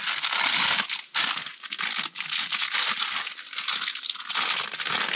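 Close, irregular crinkling and rustling of plastic or nylon material being handled.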